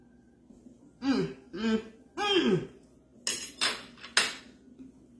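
Three short hummed 'mmm' sounds of someone eating, then a few sharp clinks and scrapes of a knife and fork on a plate, the last clink the loudest.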